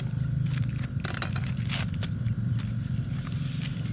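Small plastic seasoning sachets crackling as they are handled and opened, with a few sharp crinkles about a second and a half and one and a half seconds in. Under them run a steady low hum and a thin, steady high tone.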